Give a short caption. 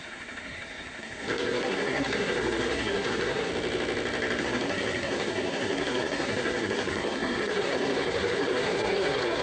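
Milling machine spindle turning a Widax 63 mm five-insert face mill, cutting across the top of an aluminium block.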